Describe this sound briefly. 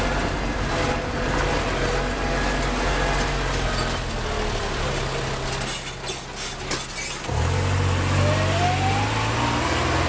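Golf cart running along a paved path with a steady low hum.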